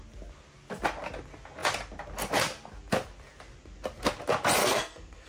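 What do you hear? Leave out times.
An irregular string of sharp mechanical clicks and clacks, like hard parts being handled or an action being worked.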